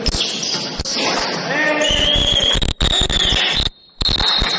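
Basketball game on a gym court: sneakers squeaking, a ball bouncing and players' voices. The audio briefly drops out twice, around the middle.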